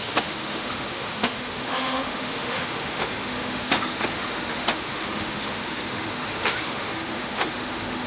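Passenger coaches rolling slowly past, with a steady rumble and sharp, irregular clicks and knocks from the wheels over rail joints and pointwork.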